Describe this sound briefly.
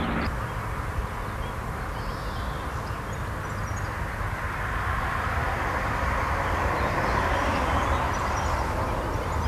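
Distant jet aircraft noise, a steady low rumble of airport ambience, with small birds chirping over it. The background changes abruptly a few times.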